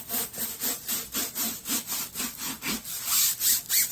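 Rhythmic rubbing and swishing, about four strokes a second, as hands work a large rolled diamond painting canvas and its plastic cover film slides and rubs.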